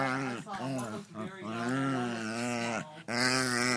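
A Shih Tzu making drawn-out, Chewbacca-like groaning vocalizations. There are about four pitched calls separated by short breaks, and the longest, about a second and a half, is in the middle.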